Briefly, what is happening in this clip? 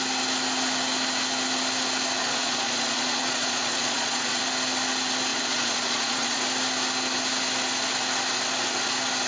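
Tool post grinder running steadily with its wheel on the blued taper of an R8 tool during a dry trial grind.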